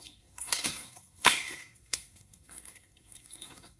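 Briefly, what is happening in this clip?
Plastic slime tubs being handled and opened by hand, their lids clicking and snapping, with crackly squishing as the slime is lifted out and pressed between the fingers. The sounds come in irregular bursts with a few sharp clicks between quiet stretches.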